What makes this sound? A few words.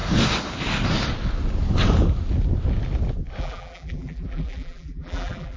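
footsteps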